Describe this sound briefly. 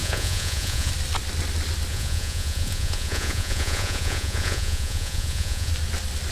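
Whitefish pieces frying in oil in a skillet on a portable butane camp stove.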